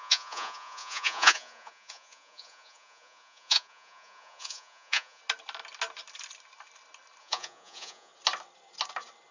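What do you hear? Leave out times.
Kitchen prep sounds. Red onion slices and a clip-top glass jar are handled, with scattered clicks as the jar's lid is closed.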